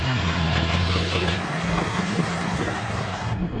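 A tracked tank's engine running steadily: a low drone under a broad hiss. The hiss drops away about three and a half seconds in, leaving the low drone.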